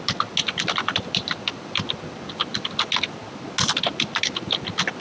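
Typing on a computer keyboard: a run of quick, uneven keystrokes with brief pauses, entering a command line.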